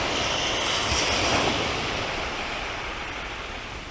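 Sea waves washing onto the beach, a steady rush of surf that slowly dies away.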